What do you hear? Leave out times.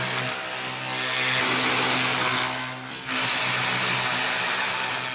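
Automatic wood-milling machine's spindle cutters machining holes and a circular groove in a round wooden drum flange.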